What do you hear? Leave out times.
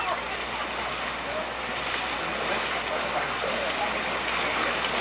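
River passenger cruise boat passing close by, its engine and the rush of its wash growing gradually louder.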